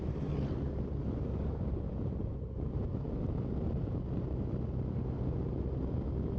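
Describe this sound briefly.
Touring motorcycle's engine running steadily at moderate road speed, heard through wind noise on the microphone as a steady low drone.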